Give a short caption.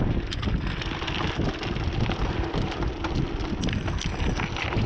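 Mountain bike riding fast down a loose dirt-and-grit trail: the tyres crunch and roll over the surface while the bike rattles and knocks over bumps, under steady wind buffeting the microphone.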